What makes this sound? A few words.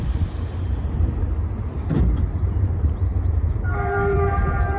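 electric train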